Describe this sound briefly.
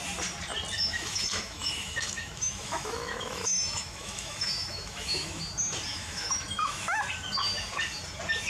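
A litter of young puppies suckling at their mother: many small wet clicks and smacks.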